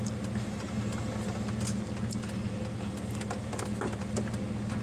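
A pickup truck's engine idling steadily, heard from inside the cab, with a few light clicks over it, the sharpest about four seconds in.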